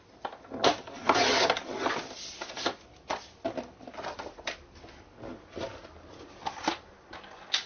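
Paper and cardstock being handled on a scoring board: a loud rustling slide of paper about half a second in, then scattered light taps and soft paper rustles.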